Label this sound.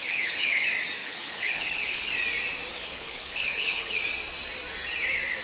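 birds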